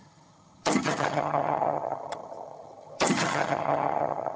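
Two gunshots about two and a half seconds apart, each followed by a long echo that fades away over a couple of seconds.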